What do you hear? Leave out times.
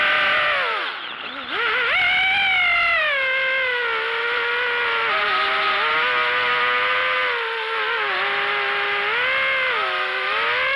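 FPV quadcopter's four KingKong 2205 2300kv brushless motors, driven by LittleBee 30A BLHeli-S ESCs, whining in flight, the pitch rising and falling with the throttle.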